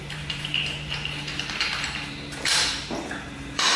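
Handling noise as a small refractor telescope is lifted off its mount: a few faint ticks, then two sharp knocks near the end, the second louder.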